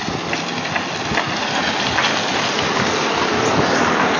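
Steady outdoor street noise that swells slightly and then fades near the end, with a few faint clicks.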